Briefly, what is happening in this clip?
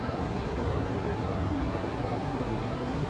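Waterfall and mountain stream in heavy flood flow, a steady dense rush of water.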